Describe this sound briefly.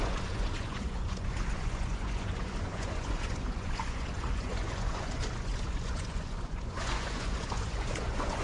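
Wind buffeting the microphone and water washing around a small boat, over a steady low rumble.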